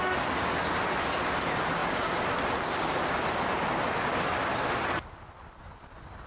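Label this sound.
traffic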